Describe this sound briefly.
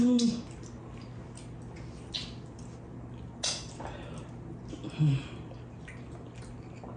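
Close-up eating sounds of people eating amala with ewedu and gbegiri: scattered wet mouth clicks, lip smacks and squishes of soft food.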